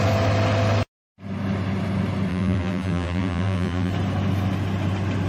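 Kubota combine harvester's diesel engine running steadily under load while harvesting rice, a constant low hum with a higher whine from the threshing machinery. The sound drops out completely for a moment about half a second in, then the engine hum resumes slightly quieter.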